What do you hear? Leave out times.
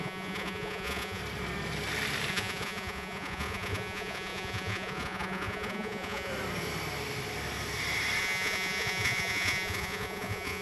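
Caterpillar 336E hydraulic excavator's diesel engine running under load while digging, its pitch swelling up and back down with each dig-and-swing cycle.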